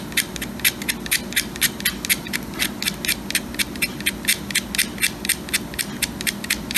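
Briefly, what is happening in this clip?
Utility knife blade scraping the lead of a pencil, shaving graphite into a cigar box guitar's nut slots as a lubricant for the strings.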